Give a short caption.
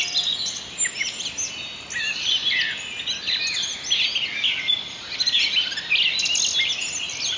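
Several songbirds singing at once, a dense overlapping chorus of high chirps, trills and warbles that carries on without a break.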